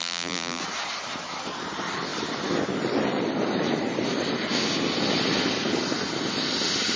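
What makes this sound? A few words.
jet engine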